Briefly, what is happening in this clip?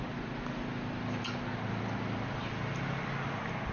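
Steady low hum of room background noise.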